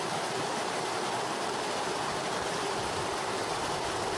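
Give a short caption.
Creek water running, a steady rushing noise.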